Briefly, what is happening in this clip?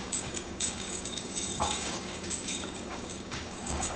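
Two young dogs playing tug of war with a stuffed toy: paws and claws scuffling and clicking on a hard floor, with a few short whimpers.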